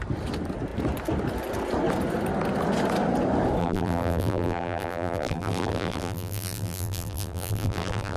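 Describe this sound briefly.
Paper grocery bags crinkling and rustling as they are lifted and carried.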